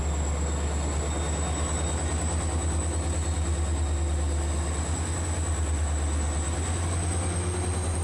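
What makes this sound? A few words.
diesel locomotive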